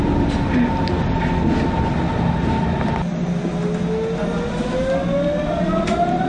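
Berlin S-Bahn electric train running, with steady wheel and running-gear rumble and a motor whine that rises in pitch over the second half.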